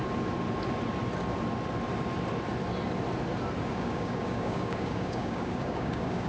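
Tatra T4 tram standing at a stop, giving a steady hum with a thin high whine running through it, over crowd and street noise.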